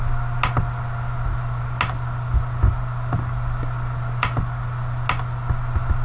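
Computer mouse button clicking four times at uneven intervals, over a faint steady low hum.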